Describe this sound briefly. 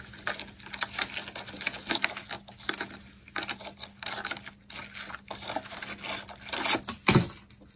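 Large rhinoceros beetles fighting, their claws and hard shells scrabbling and scraping on cardboard and plastic.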